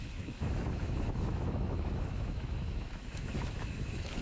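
Mountain bike riding along dirt singletrack, with wind rushing on the microphone, tyre noise and scattered clicks and rattles from the bike over the rough ground.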